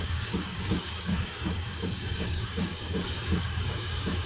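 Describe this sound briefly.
Gear oil being slowly fed from a plastic bottle through a thin filler tube into a fill hole under the car.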